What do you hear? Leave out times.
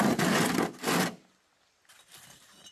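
Irregular knocks and clinks of hard objects being handled and set down, some single and some in short clattering clusters.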